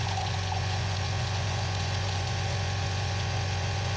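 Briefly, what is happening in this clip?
Philips Senseo coffee-pad machine brewing a cup: its pump hums steadily while coffee streams into the mug.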